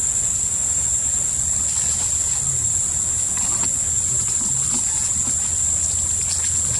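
Steady high-pitched drone of insects, unbroken throughout, over a low rumble with a few faint ticks.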